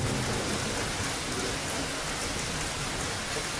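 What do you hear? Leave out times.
Steady rain falling.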